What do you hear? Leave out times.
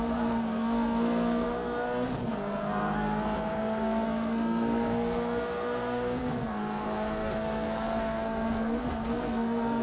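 A racing car's engine heard from inside the cockpit, held at high revs for long stretches.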